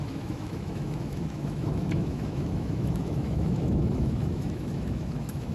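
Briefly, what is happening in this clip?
Rolling thunder rumbling over heavy rain.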